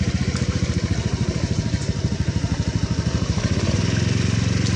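A small engine running steadily with a rapid, even pulse, with a few faint clicks over it.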